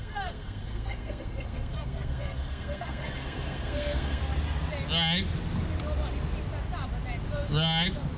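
Street traffic rumbling, swelling as a vehicle passes, with two short vehicle horn toots, one about five seconds in and one at the end, and faint voices in the background.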